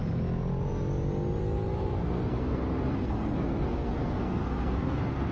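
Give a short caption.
Sport motorcycle engine heard onboard at racetrack speed, its pitch climbing under acceleration and dropping off under braking several times, under a constant rush of wind.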